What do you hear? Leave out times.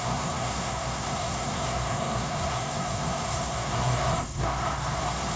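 Compressed-air blow gun hissing steadily with a whistling tone.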